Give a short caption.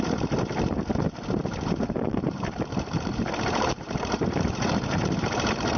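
Yamaha XT250's air-cooled single-cylinder four-stroke engine running steadily as the bike rides along a gravel track.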